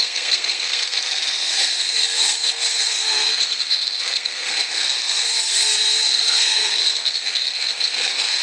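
A 4-inch angle grinder with a diamond multi-purpose cutting blade cutting through PVC pipe. It runs steadily under load, a motor whine with a high, hissy cutting noise, and the pitch wavers slightly as the blade bites.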